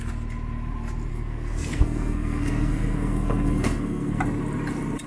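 Jeep Wrangler's engine running, growing louder about one and a half seconds in and easing back near the end, with a few sharp knocks.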